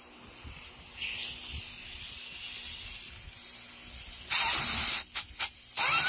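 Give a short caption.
Compressed-air blow gun hissing in bursts.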